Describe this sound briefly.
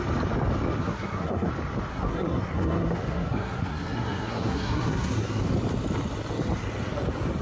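Motorcycle riding along a road: wind buffeting the microphone over the bike's engine and tyre noise, fluctuating and unbroken.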